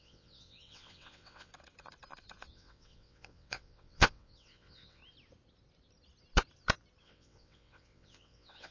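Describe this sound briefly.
Small birds chirping and singing throughout, with a handful of sharp knocks or chops.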